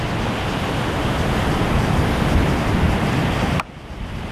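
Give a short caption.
Ocean surf breaking and washing up a sandy beach, a steady wash of noise, with wind on the microphone.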